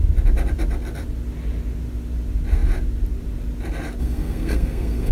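Felt-tip Sharpie marker scratching on paper in short strokes while a stem and leaf are drawn. There is a low thump at the start and a louder one about four and a half seconds in.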